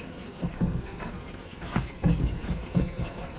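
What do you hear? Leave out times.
Steady shrill chirring of insects, crickets or cicadas, throughout. Over it, a handful of soft knocks and clicks as a braided stainless flexible hose's nut is screwed onto a fitting in a plastic water drum.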